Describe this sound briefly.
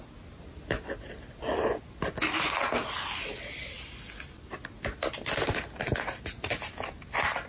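Hand-sewing the binding of a paper booklet: paper rustling and small clicks as the pages are handled and clipped with a clothespin, and two longer rasps as the sewing thread is drawn through the paper.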